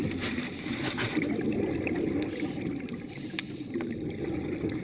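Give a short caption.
Muffled underwater sound through a dive camera's housing.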